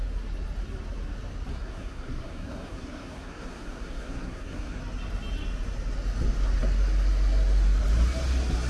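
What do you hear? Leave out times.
Busy street ambience.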